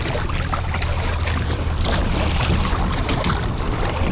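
Water trickling and lapping along the hull of an Old Town Big Water 132 ePDL pedal kayak as it cruises under pedal power, with a steady low hum underneath.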